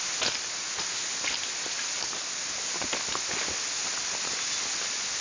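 Footsteps crunching irregularly on a stony woodland path, heard as scattered short clicks over a steady high hiss.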